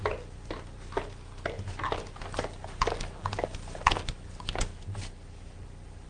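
Footsteps on a hard floor at about two steps a second, with a paper bag crinkling as it is carried; the steps stop about five and a half seconds in.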